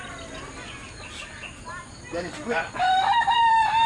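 A rooster crowing once, one long call starting about three seconds in, with fainter fowl calls before it.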